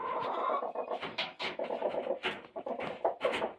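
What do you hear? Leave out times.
Hens clucking in quick, repeated short calls, mixed with sharp taps and clicks.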